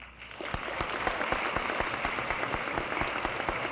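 Audience applauding, the clapping swelling in over the first half-second and then holding steady.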